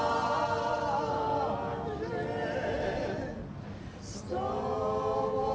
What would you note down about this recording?
we, e having a drink when the 8 people at the next table show their choral talent, this was done during the sitting down part of our EBU Radio Drama workshop sound walk with Milos